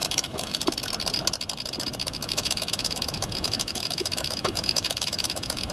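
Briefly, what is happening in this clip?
Miniature live-steam locomotive's mechanical lubricator being pumped round by hand on the bench, its mechanism clicking rapidly and steadily as it pushes oil through the pipework.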